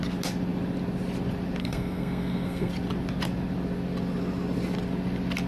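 Trading cards being handled and moved one at a time to the front of a hand-held stack, giving a few short, soft clicks over a steady low hum.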